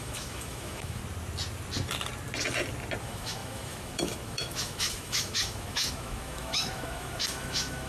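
A metal spoon clinking and scraping on a plate, a run of sharp clicks about three a second near the middle and a few more near the end, while a bird chirps once in the background.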